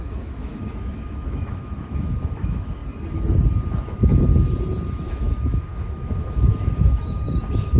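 A JR East 209-series electric train standing at the platform, giving off a steady high-pitched electrical hum. A low rumble swells about halfway through and again near the end, with short hisses of air at the same times.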